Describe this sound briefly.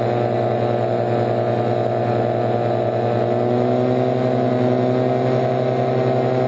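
Paratrike engine and caged pusher propeller running steadily in flight.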